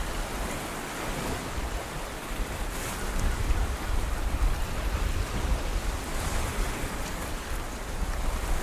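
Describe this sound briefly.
Sea waves breaking and washing over a rock shore in a continuous surging rush that swells and eases, with a deep rumble of wind on the microphone underneath.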